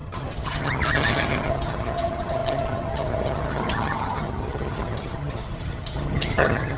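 A horse whinnying twice, about a second in and again near the end, over hooves clip-clopping.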